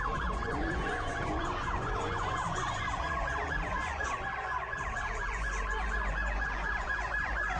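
A siren sounding in a fast, pulsing yelp, with lower wavering squeals beneath it.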